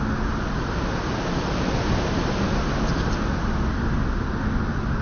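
Wind blowing steadily on a beach: an even, deep rushing noise with no gusts or breaks.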